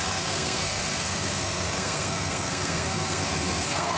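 Stir-frying in a wok over a restaurant gas burner: a steady rushing hiss of the burner and sizzling food. The sizzling and stirring get busier near the end.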